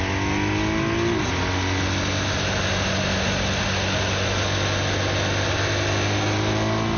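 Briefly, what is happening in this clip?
BMW R1200GS flat-twin boxer engine under way, heard from on the bike.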